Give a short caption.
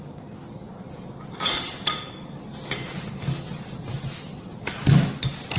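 Scattered knocks and light clatter of a rolling pin and utensils on a pastry board as pizza dough is pressed and rolled out.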